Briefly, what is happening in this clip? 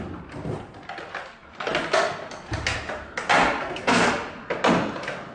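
Hard plastic parts of a smashed DJI drone being handled and packed into a cardboard box.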